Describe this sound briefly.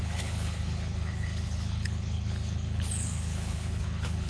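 A steady low engine hum, made of several even tones, runs without change and is the loudest sound. Faint scattered clicks and a few short high chirps sit above it.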